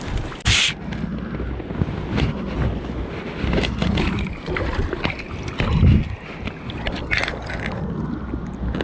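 River water flowing and sloshing around a wading angler, with wind buffeting the microphone. There is a short sharp noisy burst about half a second in and another about seven seconds in.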